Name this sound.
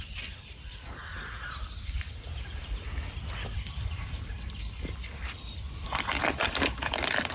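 leaves rustling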